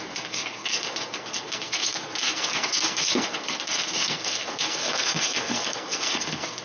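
Bullmastiff puppies scrabbling about, a dense, irregular patter of small claws and paws scratching and tapping on a blanket and wooden boards. A few short faint squeaks come from the litter.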